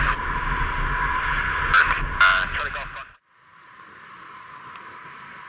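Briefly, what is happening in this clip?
Airbus A380-861's four Engine Alliance GP7200 turbofan engines at takeoff thrust on the takeoff roll.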